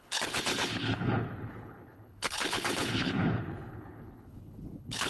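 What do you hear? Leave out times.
Machine gun firing three short bursts of about five or six rounds each.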